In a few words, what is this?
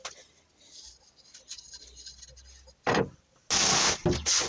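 hacksaw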